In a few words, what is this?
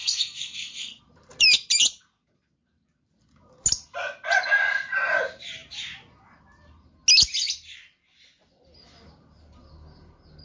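lovebird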